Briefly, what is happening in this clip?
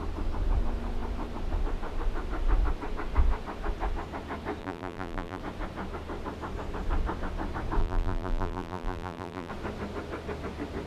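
Steam locomotive approaching under power: a steady run of exhaust chuffs that grows gradually louder.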